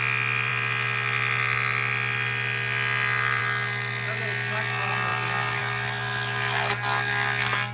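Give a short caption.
1951 Delta 13x5 planer with its original motor humming steadily.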